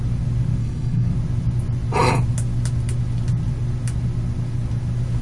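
A steady low hum carries on throughout. A little over one and a half seconds in there is a short breath-like sound, like a gasp, followed by a few faint clicks.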